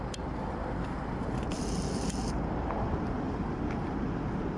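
Eurowings Airbus A319 jet airliner on final approach, its engines giving a steady distant jet noise. A short hiss breaks in about two seconds in.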